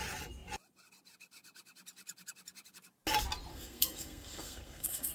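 Hacksaw strokes rasping through a small plastic spool holder clamped in a vise, quiet and scratchy. The sound drops away almost completely for a couple of seconds in the middle, then the faint sawing returns with a few sharp clicks.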